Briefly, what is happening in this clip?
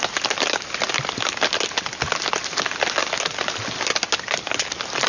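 Rain pattering steadily on a nylon tarp overhead, a dense hiss of drops with many small individual taps.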